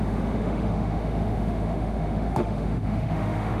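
Electric rewind motor of an RV's powered water-hose reel running steadily as it winds the hose in, a low even motor hum, with one sharp click about two and a half seconds in.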